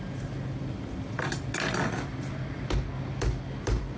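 Three sharp knocks about half a second apart near the end: a cheese knife being struck to drive it into the hard rind of a whole Parmigiano Reggiano wheel. They come after a short scrape about one and a half seconds in.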